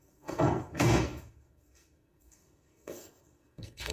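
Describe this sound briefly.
Door of a Samsung front-loading washing machine being shut.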